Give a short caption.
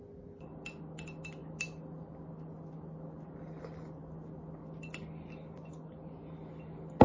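Tableware clinking and knocking while eating: an orange plastic spoon and a white ceramic bowl and mug tapping against each other and the table.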